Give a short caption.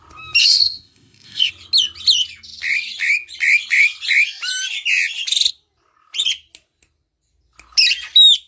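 Javan pied starling (jalak suren) singing in loud, chattering bouts separated by short pauses: harsh, scratchy notes and quick runs of short falling notes.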